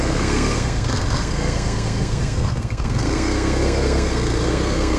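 Off-road motorcycle engine running while the bike rides along a dirt track, the sound briefly dipping a little under three seconds in.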